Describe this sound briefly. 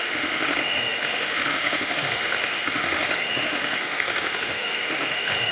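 Electric hand mixer running steadily.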